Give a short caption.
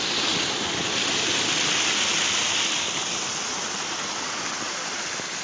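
Stream water rushing over bare rock slabs at the head of a waterfall.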